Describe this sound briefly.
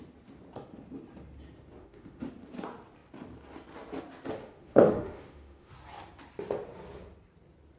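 A cardboard shipping box being handled and opened by hand: irregular rustles, scrapes and knocks of cardboard.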